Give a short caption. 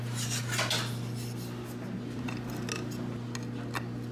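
Light metal clinks and clicks as a metal FID CV protector plate is handled and fitted onto an RC car's aluminium hub.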